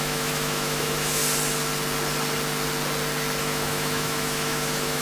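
Steady electrical mains hum, several fixed low tones over a light hiss, picked up through the altar microphone's sound system. A faint brief high hiss about one and a half seconds in.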